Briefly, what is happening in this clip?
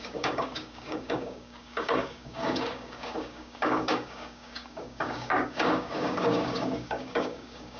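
Leg vise parts being handled and fitted on a wooden workbench: the wooden chop and its iron vise screw knock, clunk and scrape against the wood in irregular bursts.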